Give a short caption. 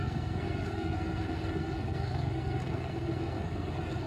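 Engine of a passenger excursion boat running with a steady low hum as it pulls away across the lake.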